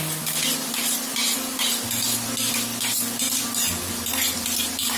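Chicken curry being stirred in a metal kadai: the chicken and freshly added raw tomato paste sizzle in the hot oil while the stirring scrapes the pan in quick strokes, about two or three a second. The strokes stop near the end.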